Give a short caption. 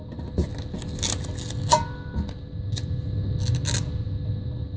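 Vinyl wheel-stripe decal and its paper backing being handled and pressed onto a motorcycle rim by hand: faint, scattered crinkles and clicks. The sharpest crackle.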